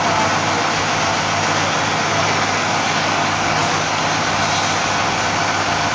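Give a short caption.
Resistance seam welding machine welding the seam of a sheet-steel tank: a steady, loud buzzing hum with a hiss, unchanging throughout.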